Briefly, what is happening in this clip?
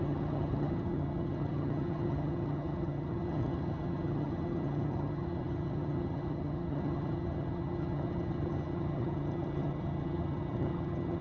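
Steady cabin drone of a Boeing 737-800 in flight, heard from a window seat beside the wing: the CFM56-7B turbofan engines hum with several steady tones over an even rush of air.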